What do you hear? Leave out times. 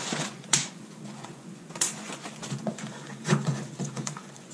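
Light plastic clicks and knocks as a small electric blade coffee grinder and paper filters are handled.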